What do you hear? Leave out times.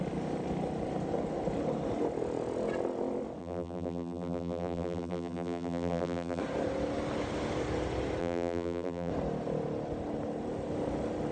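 Motorcycle engine running while riding, its pitch rising and falling repeatedly as it speeds up and slows down.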